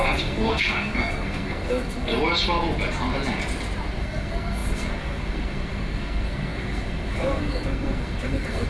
Yangpu District, Shanghai - The elderly and children
The elderly and children, from Wujiaochang station to Siping Road station, Binaural recording, Zoom H6+ Soundman OKM II
Yangpu, Shanghai, China, 25 November 2013